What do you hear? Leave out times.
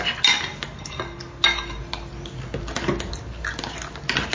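Plastic spoons stirring thick glue slime in two glass bowls, knocking and scraping against the glass in irregular clinks, some ringing briefly. The slime is being mixed with activator.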